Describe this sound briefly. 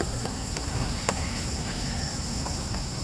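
Crickets trilling steadily and high, with scattered single drips of rainwater falling from the trees.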